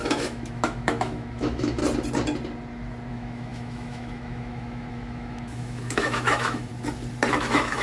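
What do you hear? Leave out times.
A metal spoon scraping and clinking against a stainless steel saucepan as egg is stirred into a masala, in spells of quick strokes, over a steady low hum.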